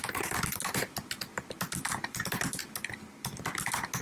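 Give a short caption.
Typing on a computer keyboard.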